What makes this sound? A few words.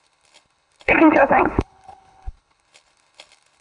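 aircraft radio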